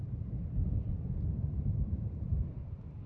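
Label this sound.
thunder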